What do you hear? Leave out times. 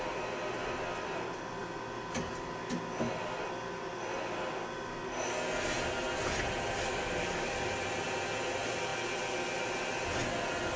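Hitachi Seiki TS-15 CNC turning center running its program: a steady machine hum with several held whining tones.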